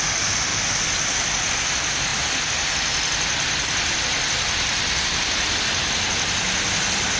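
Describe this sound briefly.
Storm water rushing steadily into a lake, a constant even wash of noise.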